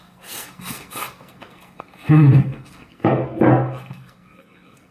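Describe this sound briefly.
Metal spoon scraping and clinking against a ceramic plate while scooping rice, in scattered sharp clicks.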